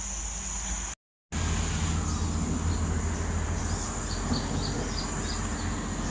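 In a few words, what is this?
insects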